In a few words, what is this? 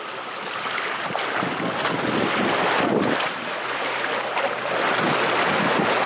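waves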